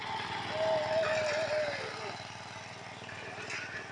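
A small engine running steadily, its firing heard as an even, rapid pulse. A wavering high tone sounds over it for about a second in the first half.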